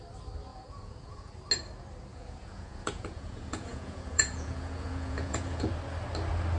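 Metal spoon clinking and scraping against a small ceramic bowl, several sharp clinks a second or so apart as the dessert is stirred and scooped. A low rumble grows louder through the second half.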